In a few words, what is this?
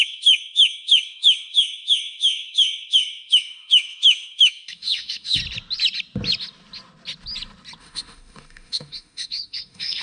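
chick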